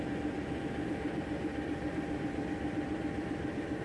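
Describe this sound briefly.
CC206 diesel-electric locomotive's engine running steadily at low power, a constant drone with a steady hum, as the locomotive eases up to couple onto the train.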